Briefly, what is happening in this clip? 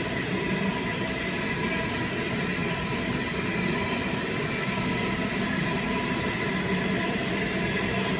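Coal train's hopper wagons rolling past on the rails: a steady, continuous rumble of wheels on track with a faint steady whine over it.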